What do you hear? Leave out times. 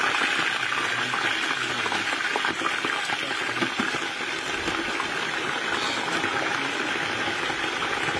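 Goat meat frying in hot oil in a metal pot over a wood fire: a steady sizzling hiss that starts abruptly.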